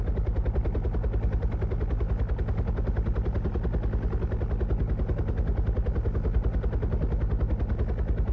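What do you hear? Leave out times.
Rotor blades beating in a rapid, even pulse over a steady low hum, unchanging throughout.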